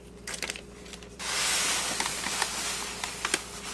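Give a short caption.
Dry loose-leaf tea poured from a paper bag into a glass storage jar: two long rustling pours, with the bag crinkling. Light clinks and taps of a bamboo lid and glass jar come before and after the pours.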